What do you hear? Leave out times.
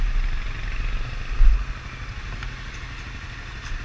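Honda 250 motorcycle engine running while being ridden.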